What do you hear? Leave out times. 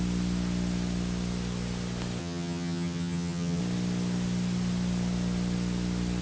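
Steady electrical mains hum with its overtones under an even hiss. There is no sound from the fishing scene.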